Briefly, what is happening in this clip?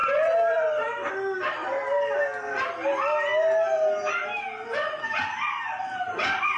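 Several huskies howling together, their long wavering howls overlapping at different pitches and rising and falling.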